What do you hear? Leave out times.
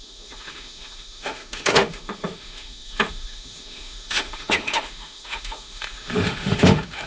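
Steady high-pitched chorus of night insects.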